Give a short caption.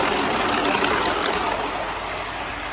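Motorised cardboard model of a JR 205 series commuter train running on cardboard track.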